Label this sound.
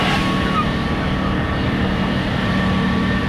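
engine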